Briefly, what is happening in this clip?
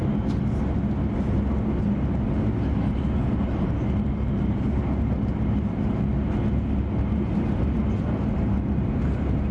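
Interior running noise of an E2 series Shinkansen at high speed: a steady, loud low rumble with a constant hum underneath, heard inside the passenger cabin.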